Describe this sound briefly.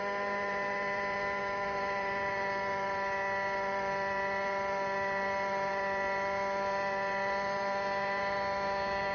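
Small engine of a camera-carrying model helicopter running at steady speed, a loud, even whining drone.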